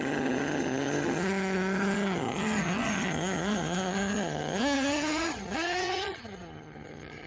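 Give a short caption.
Small nitro engine of an HPI Savage X 4.6 RC monster truck (an LRP .32), first running steadily.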